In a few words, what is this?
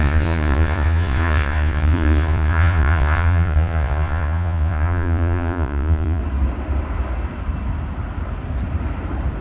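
jet airliner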